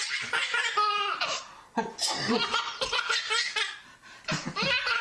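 A nine-month-old baby boy laughing hard, in three bouts of breathy belly laughs.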